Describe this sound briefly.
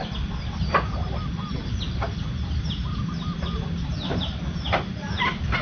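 Free-range village chickens clucking and calling.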